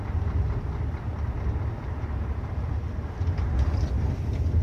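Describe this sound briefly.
Steady low drone of a truck's engine and tyre rumble on a snow-packed gravel road, heard from inside the cab.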